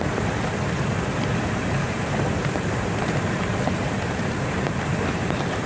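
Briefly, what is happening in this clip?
Steady rain falling on hard surfaces, an even hiss with scattered drip ticks.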